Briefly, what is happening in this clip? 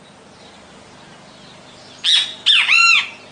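Great kiskadee calling.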